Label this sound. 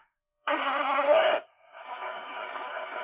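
radio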